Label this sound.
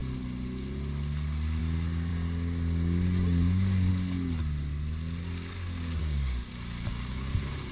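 car engine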